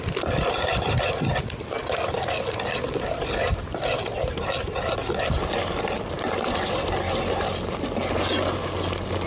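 Metal ladle stirring thick curry broth in a large metal pot, with irregular scrapes and clinks of the ladle against the pot.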